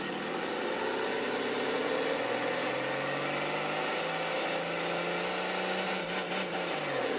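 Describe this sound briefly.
Recorded 'Crawler D' engine sound sample from the Sense Innovations sound library, playing through a Microsoft Surface's speakers. The engine idles.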